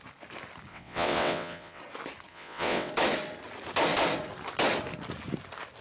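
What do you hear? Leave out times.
Colt LE6920 AR-15 carbine in 5.56 mm, fitted with a muzzle brake, firing about sixteen single shots, often in quick pairs, with a longer pause late in the string.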